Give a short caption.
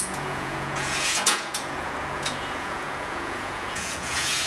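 A long steel hook rod scraping and clinking against a stainless-steel oven tray.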